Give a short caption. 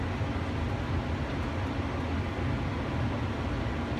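Steady running noise heard from inside a cable-drawn Doppelmayr Cable Liner people-mover car travelling along its guideway: an even low rumble with a faint steady whine above it.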